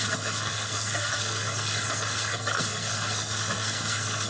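Butane micro torch flame hissing steadily, with a few faint crackles, as it heats a pure silver wire ring red-hot to fuse the join.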